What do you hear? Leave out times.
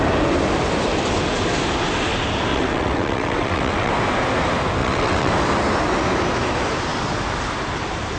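Boeing 777-300ER's GE90-115B turbofans at takeoff thrust as the jet lifts off and climbs past.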